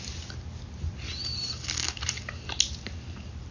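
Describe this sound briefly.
Close-up chewing and biting of a piece of fruit, with scattered small mouth clicks over a faint steady low hum.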